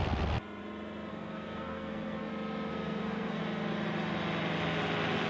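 Two-stroke engine of an Avid light aircraft. It is heard inside the cockpit for under a second. Then it is heard from below as the plane flies overhead, a steady engine note with many overtones that grows steadily louder as the aircraft comes nearer.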